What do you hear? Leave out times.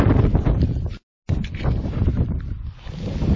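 Wind buffeting the microphone: a steady low rumble with scattered rustles and knocks of handling.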